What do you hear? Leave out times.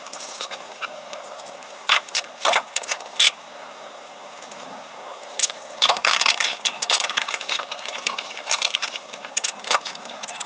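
Scattered clicks, knocks and light rattles of hard plastic as a 3D-printed ASA intake flange is pushed and fitted onto a mass airflow sensor housing, coming in short clusters.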